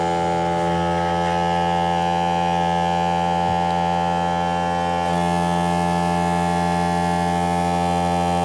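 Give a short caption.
Vaquform DT2 vacuum former's vacuum pump running with a steady hum, holding the heated plastic sheet drawn down over the mould.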